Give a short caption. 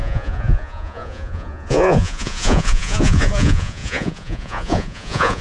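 Border Collie barking at close range.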